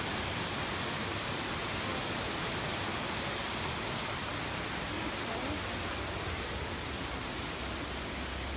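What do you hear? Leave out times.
Artificial waterfall pouring into a pond: a steady rush of falling water.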